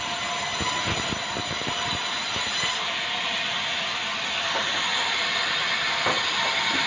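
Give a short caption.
Vertical band sawmill running and ripping a debarked meranti beam into boards.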